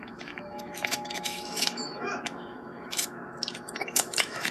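Scattered light clicks and crinkles from handling a plastic frosting pouch as it is opened and squeezed over a mug cake.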